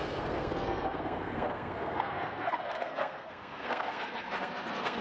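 Loud, steady jet engine noise from a passing F-14 Tomcat, easing briefly about three and a half seconds in.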